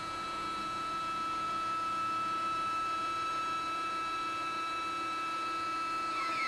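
SynScan EQ5 Pro stepper motors driving an EXOS-2 equatorial mount through a slew: a steady whine made of several fixed tones, with a brief chirping glide in pitch about six seconds in.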